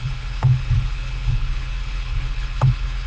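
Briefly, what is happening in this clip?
Computer mouse clicking.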